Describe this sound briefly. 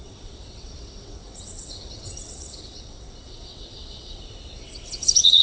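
A small bird singing.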